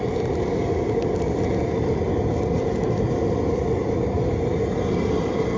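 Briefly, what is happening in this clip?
Steady rumbling roar of the propane burner firing under an R&V Works Cajun seafood boiler, its water at a rolling boil.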